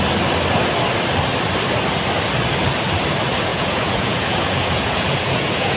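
Steady rush of surf washing over a shallow sandy beach.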